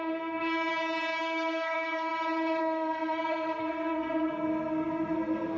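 Indian suburban local train (EMU) sounding one long, steady horn blast as it pulls into the station, with the noise of the train running alongside growing beneath it near the end.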